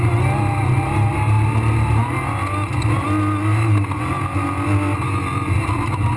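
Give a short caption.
Rally car engine driven hard on a dirt stage, heard from inside the cockpit, its pitch repeatedly rising and falling as the driver accelerates, lifts and changes gear, over steady tyre and road noise.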